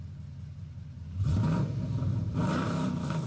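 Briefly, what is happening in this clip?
Dodge Ram Daytona's 5.7 L Hemi V8, breathing through long-tube Pacesetter headers, a 3-inch Y-pipe and MagnaFlow bullet mufflers with no catalytic converters or resonators, idling with a deep steady exhaust note.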